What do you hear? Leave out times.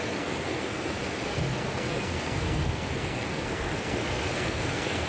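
Steady rain falling on a concrete road and roadside grass, an even hiss.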